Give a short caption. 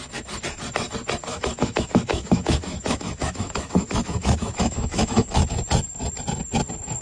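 Utility knife sawing through corrugated cardboard in quick, uneven rasping strokes, with the odd knock as the box is handled.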